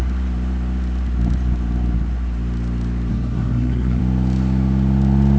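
Mitsubishi Colt CZT's turbocharged 1.5-litre four-cylinder engine at low, steady revs, heard through a microphone at the exhaust tailpipe. The note eases off just after the start and grows gradually louder again towards the end.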